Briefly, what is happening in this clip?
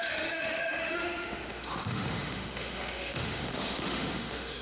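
Indoor basketball game sounds in an echoing gym: indistinct voices of players and spectators calling out, with a basketball bouncing on the hardwood court now and then.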